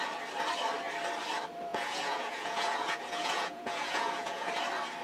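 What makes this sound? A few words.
chopsticks stirring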